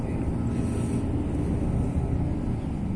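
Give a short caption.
Steady low rumble of engine and tyre noise heard from inside a moving vehicle.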